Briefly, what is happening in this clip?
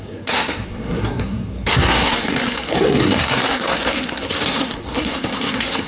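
Kitchen handling noise: clinks and knocks of containers and utensils on a worktop.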